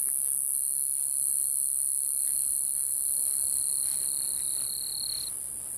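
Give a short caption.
A loud, steady, high-pitched chorus of crickets and other night insects.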